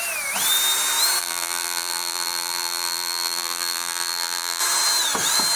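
Cordless drill-driver running a screw into a wall plug: the motor whine rises in pitch as it spins up, holds steady, then dips under load with a few clicks near the end before it stops.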